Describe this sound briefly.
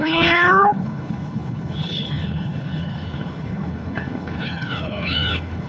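Domestic cats meowing.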